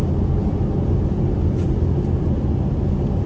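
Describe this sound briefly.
Steady low road rumble inside a car's cabin cruising at highway speed, around 70 mph.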